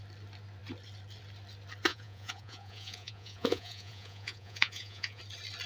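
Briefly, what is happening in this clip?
Plastic wrapping rustling and crinkling as it is handled and pulled off a boxed package, with scattered sharp clicks and taps. A steady low hum runs underneath.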